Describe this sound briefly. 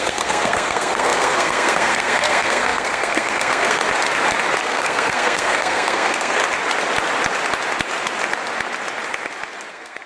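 Audience applauding.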